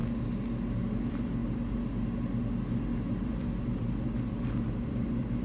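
Steady low hum with faint hiss, even throughout, with no distinct event.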